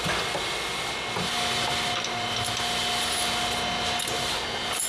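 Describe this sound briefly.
Foundry noise around a pour of molten metal from a furnace spout into a ladle: a low steady hiss with scattered metallic knocks.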